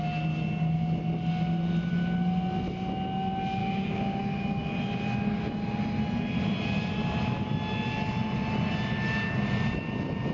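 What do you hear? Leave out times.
MiG-15 UTI's centrifugal-flow jet engine running on the ground, with a whine rising slowly and steadily in pitch as the engine spools up, over a steady rumble.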